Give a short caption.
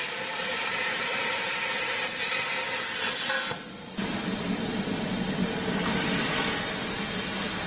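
CNC plasma torch cutting square steel tube.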